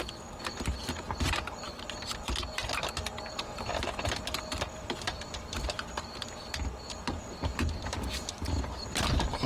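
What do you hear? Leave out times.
Irregular clicking and rattling of the plastic wiper switch and steering-column trim on a BMW E36 being pried at with a pick to release its locking tabs, with a few louder clicks.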